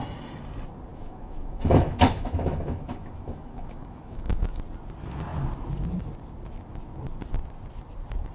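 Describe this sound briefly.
Handling noise from wiping the bare cylinder head's gasket face with a microfibre cloth: rubbing and rustling with a few light knocks and clicks.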